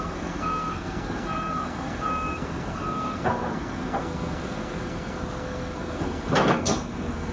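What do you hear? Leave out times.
Large Volvo excavators running with a steady diesel rumble.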